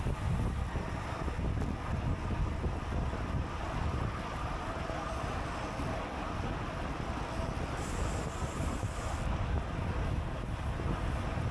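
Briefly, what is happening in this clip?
Steady wind noise buffeting a GoPro's microphone on a racing bicycle, with road and tyre noise beneath.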